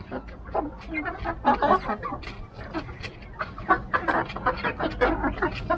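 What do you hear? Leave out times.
A flock of Rhode Island Red hens clucking as they feed, many short calls overlapping throughout.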